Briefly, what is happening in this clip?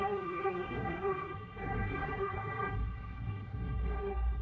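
Car horn sounding.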